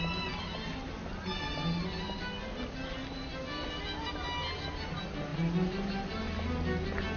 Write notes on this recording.
cityscapes, recorded summer 2007, nearfield stereo recordings, international city scapes - social ambiences and topographic field recordings